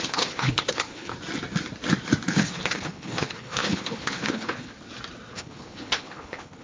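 Packing material crinkling and rustling in irregular crackles as a can is unwrapped from a parcel.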